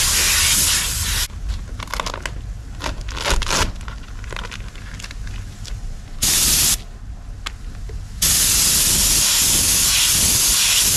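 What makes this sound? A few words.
spray gun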